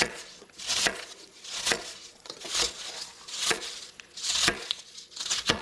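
Knife chopping on a cutting board: seven steady, evenly spaced cuts, about one a second.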